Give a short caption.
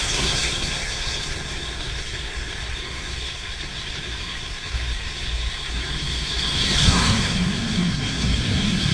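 Motorcycle engines running at low speed as bikes ride past one by one.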